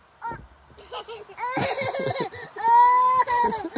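Small children laughing and squealing, with a burst of overlapping voices in the middle and one long, high-pitched squeal late on.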